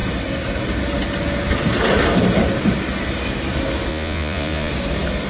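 Kobelco SK140 excavator's diesel engine running steadily under hydraulic load as the machine swings. About one and a half seconds in comes a louder clatter lasting about a second, as rock tumbles from the bucket into the truck bed.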